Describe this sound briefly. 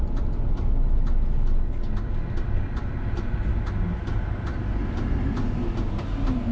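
VDL city bus running, heard from the driver's seat: engine and road rumble with frequent small cab rattles.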